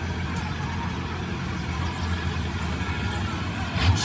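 Diesel truck engine idling with a steady low rumble. Near the end the rumble grows louder and more uneven.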